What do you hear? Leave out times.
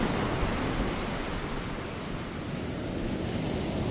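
Ocean surf breaking and washing up a beach: a continuous rush of water that swells and eases.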